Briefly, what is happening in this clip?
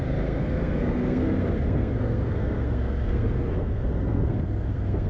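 Yamaha TDM900's parallel-twin engine running as the motorcycle is ridden, its note rising and falling with the throttle and gears, with some wind noise on the microphone.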